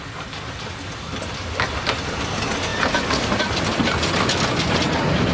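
Narrow-gauge steam passenger train running past close by, its wheels clicking over the rail joints. The rumble grows louder as the locomotive and then the carriages draw level, with the clicks coming thick from about one and a half seconds in.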